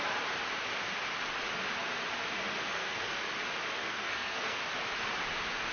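A steady, even rushing noise with no distinct hits standing out.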